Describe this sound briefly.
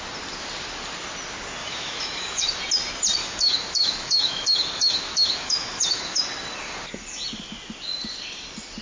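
Great tit nestlings begging in the nest box as a parent feeds them.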